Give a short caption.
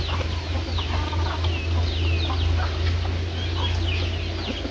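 A flock of young chickens clucking and chirping, many short high falling calls in quick succession, over a steady low rumble.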